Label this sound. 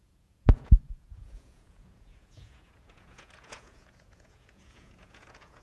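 knocking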